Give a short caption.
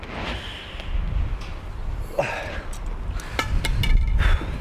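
Wind gusting and rumbling on the microphone, rising and falling in waves.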